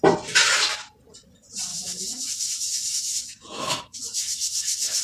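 Paintbrush scrubbing back and forth on paper in quick, short strokes, a fast scratchy rubbing, as black paint thinned with water is spread out for wash shading. A brief louder rustle comes just before the strokes start.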